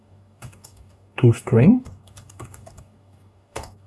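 Typing on a computer keyboard: short runs of quick keystrokes with pauses between them. A brief low voiced murmur around the middle is the loudest sound.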